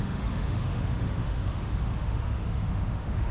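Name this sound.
bus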